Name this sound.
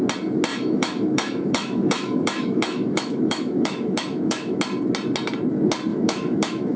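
hammer on anvil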